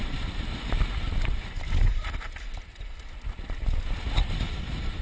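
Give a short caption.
Wind buffeting a helmet-mounted action camera on a fast downhill mountain-bike run, with tyres rumbling over a dirt trail. A few sharp knocks from the bike hitting bumps.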